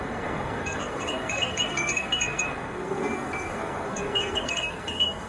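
Wind chimes tinkling: irregular clusters of short, high metallic pings that start about half a second in and come in flurries over a steady background hiss.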